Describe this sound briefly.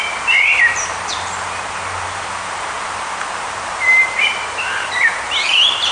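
Male common blackbird (Turdus merula) singing.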